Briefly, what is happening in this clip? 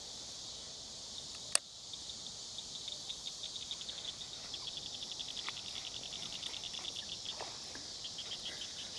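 A steady, high-pitched chorus of insects at a summer pond's edge.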